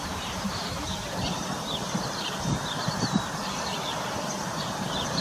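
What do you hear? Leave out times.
Horses grazing.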